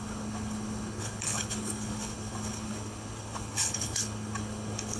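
Light clicks and rattles of alligator clips and multimeter test leads being handled, the sharpest click about four seconds in, over a steady low hum.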